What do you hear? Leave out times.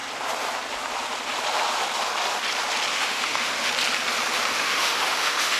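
Jeep Liberty SUV towing a small camper trailer driving slowly up a gravel road with slush and ice, the tyres crunching and the engine running. It grows steadily louder as it approaches and pulls up close.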